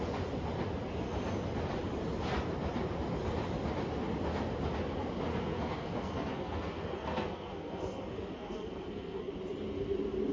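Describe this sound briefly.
A train running past on the tracks: a steady rumble with the occasional click of wheels over rail joints.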